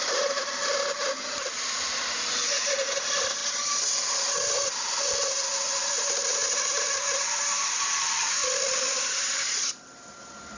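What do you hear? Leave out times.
Harvey C14 bandsaw resawing a tall walnut board with a coarse, aggressive blade: a dense hissing rasp of the teeth tearing through the wood, with scattered ticks.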